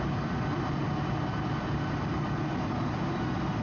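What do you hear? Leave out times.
Steady cabin noise of a Boeing 747-400 descending on approach: its General Electric CF6 turbofans and rushing airflow, heard from a window seat beside the wing, with a low hum underneath.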